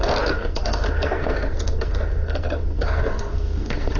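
A deck of oracle cards being shuffled by hand: a quick run of light, irregular clicks and card rustles.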